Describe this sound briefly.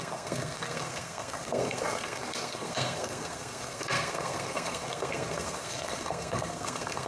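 Wooden spoon stirring pieces of meat through a thick tomato sauce in a pot, with several sharp knocks of the spoon against the pot, over a steady sizzle of the sauce frying.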